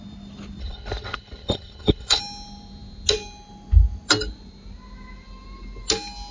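Four sharp clicks from the replaced relays of a Samil Power Solar River 3000TL grid-tied inverter, roughly a second apart, as the countdown runs out and the inverter reconnects to the grid. A faint steady tone sets in after the clicks. The relays switching in is the sign that the relay-fault repair has worked.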